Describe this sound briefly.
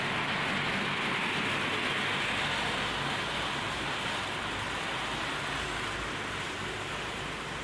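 Machinery of a corn-snack extrusion production line running steadily: a low hum under a hissing rush.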